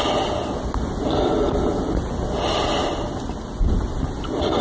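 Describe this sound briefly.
A person breathing close to the microphone.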